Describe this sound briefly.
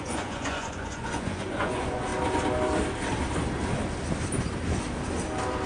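Freight train of open-top railcars rolling past: a steady rumble with wheels clicking over rail joints.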